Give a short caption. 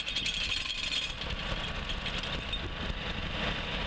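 John Deere 4840 tractor's 7.6 L six-cylinder diesel engine running steadily, first as the tractor drives away across a field.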